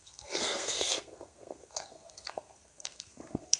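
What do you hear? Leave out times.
Rice and wet curry squelching as fingers knead and mix them on a metal plate.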